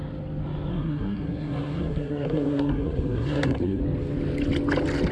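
A boat motor running with a steady low hum over wind and water noise. The hum stops abruptly near the end, and a few short knocks and rustles come in the second half.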